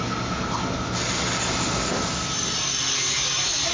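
Steady workshop machinery noise with a hiss, and a single knock about two seconds in.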